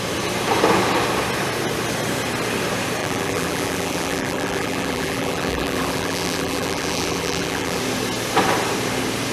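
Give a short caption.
Railway track-works noise.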